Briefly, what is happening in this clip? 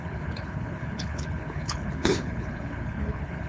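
Close-up slurping and chewing of spicy instant noodles: scattered short wet mouth clicks.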